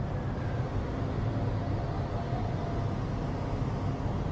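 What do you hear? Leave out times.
City street traffic with a steady low engine hum.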